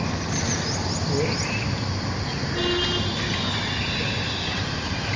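Steady outdoor background din with a horn tooting once for about a second, around two and a half seconds in.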